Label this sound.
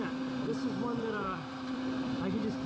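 vacuum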